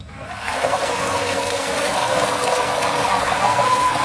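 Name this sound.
snow blower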